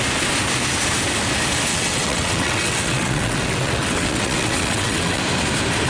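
Freight train of boxcars and hoppers rolling past, its steel wheels running on the rails in a loud, steady clatter.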